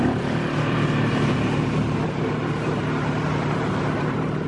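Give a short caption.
ATV engine running steadily at speed on a dirt trail.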